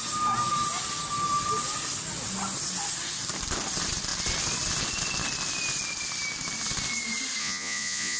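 Castillo fireworks tower burning: a steady, loud hiss of spark-throwing fountains and spinning wheels. A thin whistling tone slides slowly down and stops about one and a half seconds in. A second whistle rises about four and a half seconds in, then falls slowly. A single crack sounds about three and a half seconds in.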